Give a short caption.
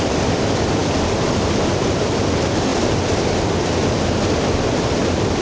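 Loud, steady rush of whitewater and splashing at a weir as kayaks run through it, heard close up. The sound cuts off abruptly and returns several times.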